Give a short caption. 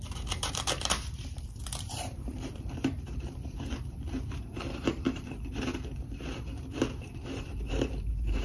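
Close-miked biting and chewing of humidifier freezer frost: a fast run of crisp crunches as chunks of the powdery frost slab are bitten off and chewed.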